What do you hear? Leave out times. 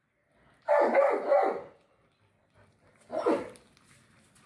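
A dog barking in about seven bouts of one or more barks each, with quiet gaps between them.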